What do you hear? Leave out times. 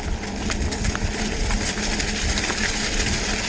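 Mountain bike riding fast over a dirt trail strewn with dry fallen leaves: a steady crunch and hiss from the tyres rolling through the leaves.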